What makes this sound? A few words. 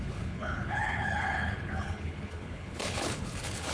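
rooster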